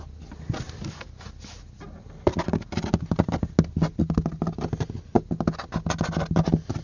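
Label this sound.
cutting board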